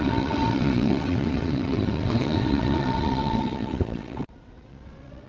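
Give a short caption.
Berlin S-Bahn electric multiple-unit train passing close by on a curve, with the rumble of its wheels, a high squeal from the wheels and the whine of its electric motors.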